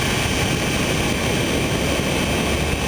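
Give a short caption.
Radio-controlled helicopter in flight, heard from a camera mounted on it: steady motor and rotor noise with a high whine, mixed with wind rush.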